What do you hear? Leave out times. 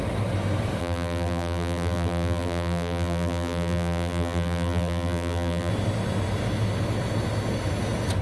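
Walk-in freezer condensing unit running with a steady low hum while the compressor pumps the system down toward its low-pressure cut-out.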